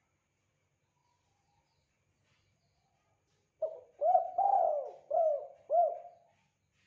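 Spotted dove (tekukur) cooing: one loud phrase of five coos, starting about three and a half seconds in and lasting some three seconds.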